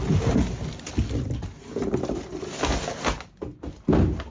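Plastic toy pieces and packaging being handled: irregular clicks, taps and rustling, with one louder knock about four seconds in.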